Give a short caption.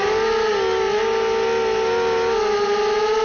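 A QAV250 racing quadcopter's four brushless motors and propellers whining, heard close from the onboard camera.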